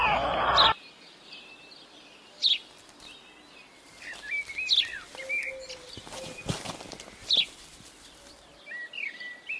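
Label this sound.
birds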